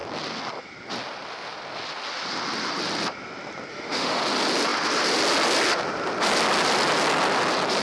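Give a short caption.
Husqvarna TE310's single-cylinder four-stroke engine running hard through dune sand, mixed with heavy wind rush on the camera microphone.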